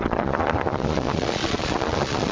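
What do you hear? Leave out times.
Wind buffeting the microphone.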